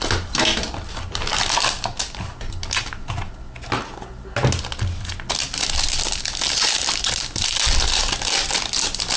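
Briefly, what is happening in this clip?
Plastic wrapping on a sealed box of hockey trading cards being torn open and crumpled by hand, in irregular bursts of crinkling and tearing.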